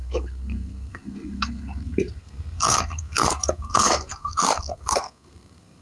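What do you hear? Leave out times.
Close-up crunching of battered fried tempeh being bitten and chewed.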